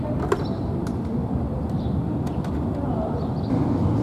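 Outdoor small-town street ambience: a low background murmur with faint voices and a few short bird chirps, with one sharp click about half a second in.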